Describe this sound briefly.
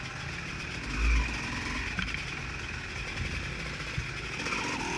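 Honda CR250R two-stroke motocross bike being ridden off-road, its engine revving up and dropping back several times as the rider works the throttle, with wind rumbling on the microphone.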